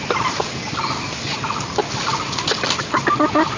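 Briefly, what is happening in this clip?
Chickens clucking in short calls, with scattered sharp knocks and scrapes in between.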